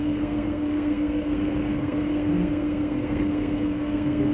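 Wind buffeting an action camera's microphone on an open hillside launch, a rough steady low rumble, with a constant low hum running underneath.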